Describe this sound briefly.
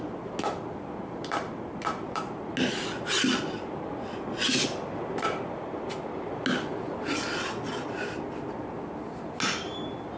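Sandpaper on a hand-held sanding pad rubbed over a wooden spatula.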